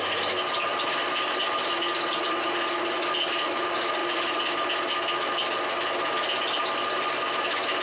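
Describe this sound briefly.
Milling machine taking a cut with a carbide end mill in metal: a steady, loud run of spindle, belt drive and cutting noise with a squeaking whine, which the machinist puts down to the main motor's belts in the base being worn or out of line with the pulleys.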